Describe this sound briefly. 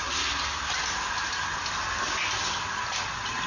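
Water sloshing and splashing as dyed cloth is rinsed by hand in a plastic tub, with many small splashes and drips over a steady hiss of water.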